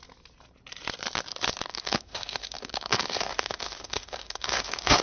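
Foil wrapper of a 2017 Diamond Kings baseball card pack crinkling as it is torn open by hand, a dense crackle that starts about half a second in.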